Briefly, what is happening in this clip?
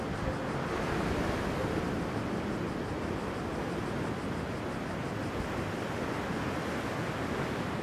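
Ocean surf breaking and washing up the shore: a steady rush of water that swells louder a few times as waves come in.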